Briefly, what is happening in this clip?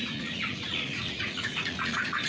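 A flock of young native village chickens (ayam kampung) clucking and peeping while they feed, many short calls overlapping.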